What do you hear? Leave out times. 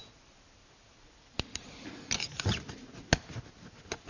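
Needle-nose pliers and small metal carburetor parts clicking and clinking irregularly, with scraping and rustling between, as the carburetor's jets are worked loose by hand.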